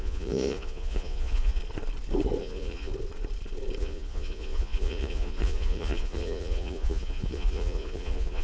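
Mountain bike rolling fast over loose gravel: tyres crunching on the stones and the bike rattling with dense, irregular clicks and knocks over each bump, over a steady low rumble.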